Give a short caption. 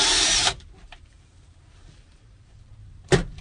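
Cordless drill turning a 1 3/8-inch hole saw, cutting a faucet hole through a wooden countertop.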